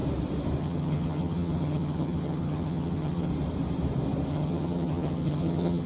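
Steady running noise inside the passenger cabin of a limited express electric train travelling at speed: a continuous low rumble of the wheels on the rails.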